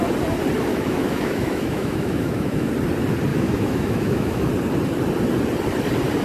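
Heavy surf breaking close to shore and washing up the beach: a steady rushing noise of waves with no let-up.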